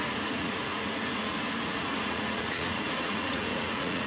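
Steady rushing noise like air moving through a running household machine, unchanging in level, with one short click about three seconds in.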